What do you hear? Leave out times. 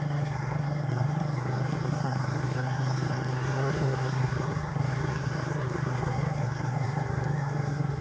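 Motorcycle engine running at a steady cruise, heard from the rider's seat with road and wind noise. The engine note stays even throughout, with no revving or gear changes.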